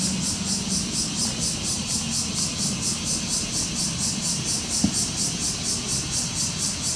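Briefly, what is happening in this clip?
Insects chirring in a fast, even pulse that does not let up.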